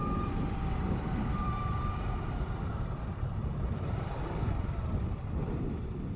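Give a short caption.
Motor vehicle engine and road rumble running steadily.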